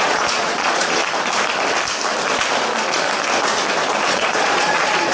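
Steady applause: many hands clapping at once, dense and overlapping, as the rugby players clap each other off at full time.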